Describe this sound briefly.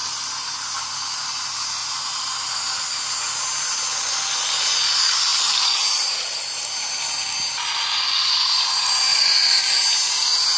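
Toy electric train running on plastic track.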